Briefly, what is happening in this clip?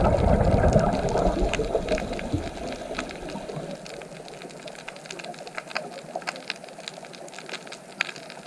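Underwater recording.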